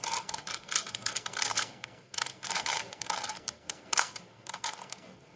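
Plastic face-turning octahedron puzzle being turned fast by hand: a rapid run of clicks and clacks as its layers snap round, thinning out near the end.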